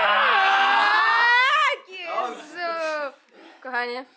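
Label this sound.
yell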